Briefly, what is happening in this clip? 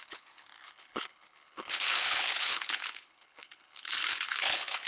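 Plastic grocery bag and packaging rustling and crinkling as items are pulled out and handled.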